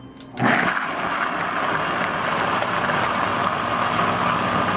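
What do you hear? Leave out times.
Blender grinding almonds and water into almond milk.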